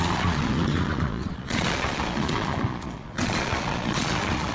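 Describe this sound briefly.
Ceremonial rifle salute: a line of riflemen firing four ragged volleys, each a few cracks close together with a ringing echo.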